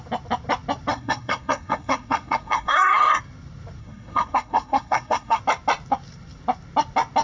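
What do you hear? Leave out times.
Chicken cackling.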